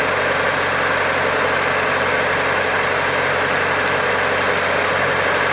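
Diesel engine of a road-rail excavator idling steadily: a constant low hum under an even hiss.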